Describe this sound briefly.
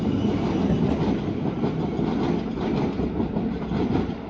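Rhaetian Railway electric locomotive pulling away.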